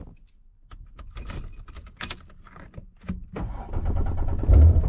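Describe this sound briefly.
Light clicks and rattles.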